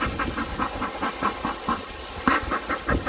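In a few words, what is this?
bee smoker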